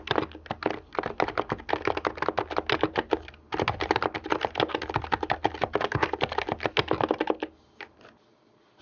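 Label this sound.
computer keyboard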